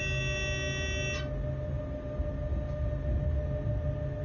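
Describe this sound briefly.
Freight train in motion heard from the locomotive cab, a steady low rumble.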